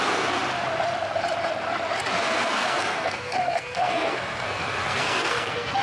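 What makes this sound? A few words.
RC boat motor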